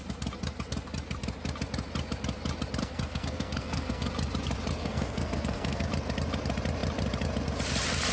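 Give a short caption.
Small model engine running steadily with a fast, even beat, driving a miniature water pump by its belt.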